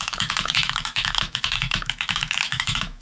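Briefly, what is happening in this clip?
Fast, continuous typing on a Discipline v2 mechanical keyboard with JWK H1 linear switches lubed with 205g0 and Staebies stabilizers.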